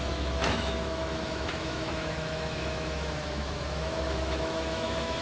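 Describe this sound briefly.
Excavator diesel engines running under load with a steady whine, and scattered clanks and knocks of concrete rubble being moved.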